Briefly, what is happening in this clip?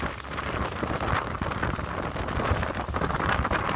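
Small fishing boat under way.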